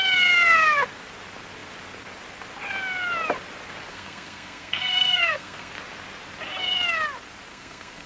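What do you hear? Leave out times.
Kitten meowing over and over.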